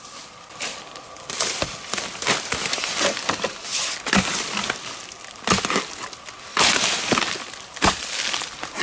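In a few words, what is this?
chopping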